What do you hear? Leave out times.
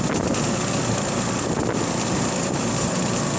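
Motorcycle engine running steadily at an even cruising speed, with wind rushing over the microphone.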